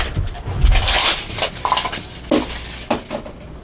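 A tape measure being pulled out and handled along a model biplane's wing: a rustling scrape about a second in and a few short clicks.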